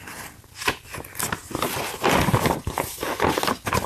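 Paper rustling and crackling as a folded instruction manual is handled and its pages turned over, busiest in the second half.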